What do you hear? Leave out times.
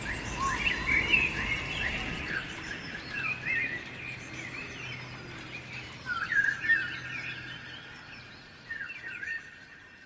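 Birdsong, many short rising and falling chirps and trills overlapping, slowly fading out.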